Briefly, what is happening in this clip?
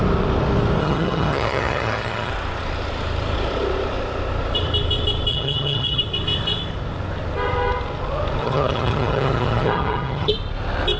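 Motor scooter riding through city traffic: a steady engine and road rumble with wind on the microphone.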